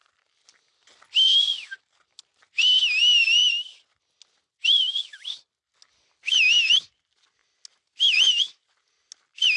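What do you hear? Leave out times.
A person whistling loudly to call dogs.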